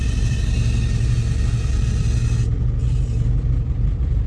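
Ostrówek K-162 backhoe loader's engine running steadily, with a high hissing whine from the hydraulic control valve under operation that cuts off sharply about two-thirds of the way through; the owner suspects air in the hydraulics as the cause of the valve noise.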